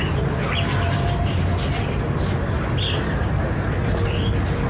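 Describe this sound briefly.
Caged birds chirping softly: short, scattered calls throughout, over a low steady hum.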